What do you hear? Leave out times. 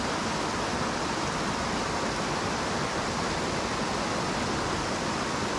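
Small mountain creek pouring over low cascades into a pool: a steady rush of splashing water.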